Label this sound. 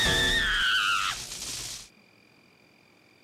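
scream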